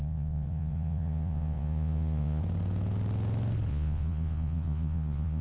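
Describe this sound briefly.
Harley-Davidson Softail's 124 cubic inch S&S Evo air-cooled V-twin running through straight pipes.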